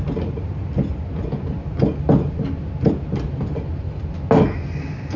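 Irregular metallic clicks and clanks from a chain pulling rig being tightened to straighten a bent motorcycle frame tube, with a sharper clank that rings briefly about four seconds in.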